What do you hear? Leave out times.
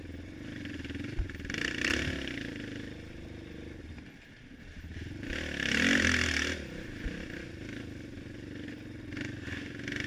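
ATV engine running under the rider's throttle, swelling in several loud revving bursts and dropping back, with clatter and scraping from the machine bouncing over the rough trail. The engine drops off sharply a little past the two-thirds mark.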